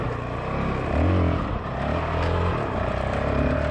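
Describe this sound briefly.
Honda CRF450L single-cylinder dual-sport motorcycle engine running under way, the revs rising and falling with the throttle.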